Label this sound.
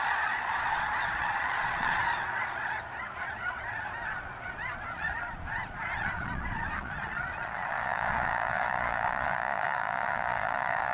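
goose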